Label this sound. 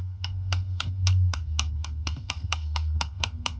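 paintbrush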